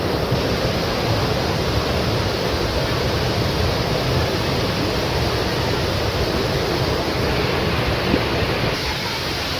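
Steady rushing of a waterfall and stream, an even hiss that holds at one level throughout.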